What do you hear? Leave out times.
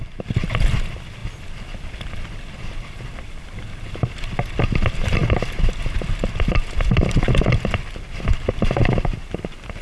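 Mountain bike rolling over a rocky dirt trail: tyres crunching on dirt and stones while the bike and camera mount rattle and knock over the bumps, with dense clusters of knocks in the rougher stretches.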